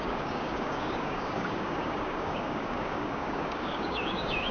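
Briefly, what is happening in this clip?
Steady rush of flowing river water.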